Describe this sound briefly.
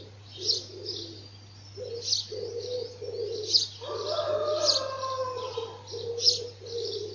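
Dawn chorus.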